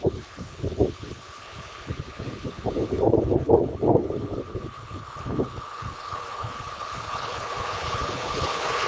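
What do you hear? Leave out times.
Freight train of tank wagons hauled by an SNCF BB 26000-class electric locomotive passing close by: the noise builds as it approaches.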